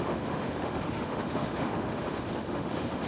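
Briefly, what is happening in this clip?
Steady rain falling: an even hiss with scattered faint drop taps.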